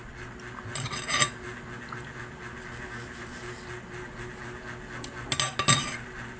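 Spoon scraping and clinking on a dish while scooping ripe mango flesh: a short run of scrapes about half a second in and several more near the end.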